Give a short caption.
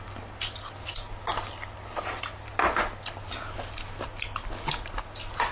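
A person eating rice and braised chicken with chopsticks from a bowl: close chewing and mouth smacks with irregular sharp clicks.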